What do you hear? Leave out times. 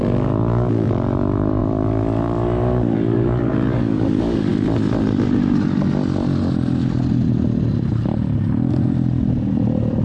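SSR pit bike's small single-cylinder four-stroke engine running under way, heard from on board. Its pitch rises and falls repeatedly as the throttle is opened and eased.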